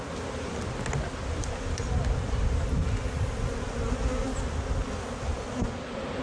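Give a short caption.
Honey bees buzzing around an opened hive box: a dense, steady hum, with single bees passing close in short rising and falling buzzes. Now and then there are light knocks from the wooden frames being handled.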